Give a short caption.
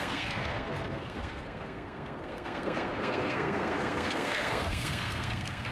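Explosive demolitions one after another: demolition charges going off and the long noise of collapsing structures, brick chimneys and a steel water tower among them.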